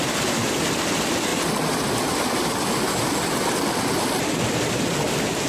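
A woodland stream rushing over a small step of stones: a steady, even rush of flowing water.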